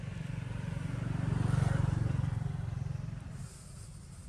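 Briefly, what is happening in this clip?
A motor vehicle passing.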